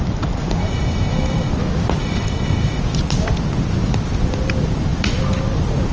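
Knife blade biting into a wooden stake as it is whittled: three sharp cracks, a second or two apart, with a few fainter ticks between.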